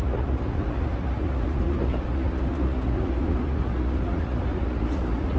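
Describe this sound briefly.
Penang Hill funicular railway car running up its track, heard from the cab: a steady rumble and hum, with an occasional faint click.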